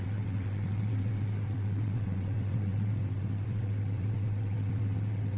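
Steady low drone of a miniature zoo train's engine running at an even speed, heard from an open passenger car as it rolls along. The hum holds one pitch throughout, with no change in speed.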